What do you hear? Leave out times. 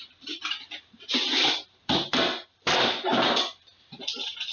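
Cardboard outer box of an Upper Deck Premier hockey card box being handled and opened, and the metal tin inside slid out and its lid lifted off.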